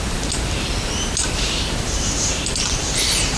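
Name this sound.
keyboard and mouse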